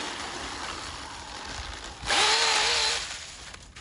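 RC snowmobile's electric drive on a 3S battery running with a whirring whine; about two seconds in it goes sharply louder, the whine rising in pitch as it is throttled up, holding for about a second, then fading near the end as it pulls away.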